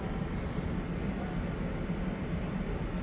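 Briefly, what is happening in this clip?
Airbus A320 cabin noise while taxiing, heard from a seat over the wing: a steady engine hum over a low rumble.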